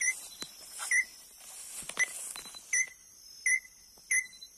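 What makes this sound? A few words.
whistled call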